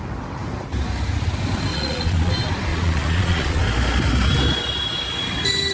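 Road traffic: vehicle engines and tyres making a steady low rumble, with a few short high-pitched tones over it, one held for under two seconds.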